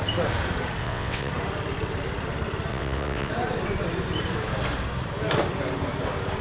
leaving the metalworkers' area, stand on a street corner in front of a drugstore and a boutique with stuff. Recorded with Sony PCM D-100 with built-in microphones.